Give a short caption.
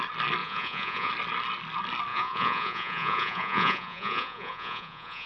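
Shortwave static and hiss from a portable receiver's small speaker, a weak signal rising and fading, with the station's voice coming through only faintly here and there.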